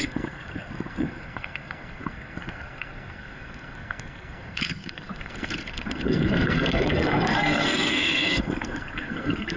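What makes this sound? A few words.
scuba bubbles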